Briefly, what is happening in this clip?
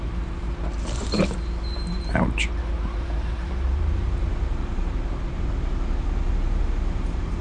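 Ram 2500 Power Wagon crawling along a rough dirt trail, heard from inside the cab.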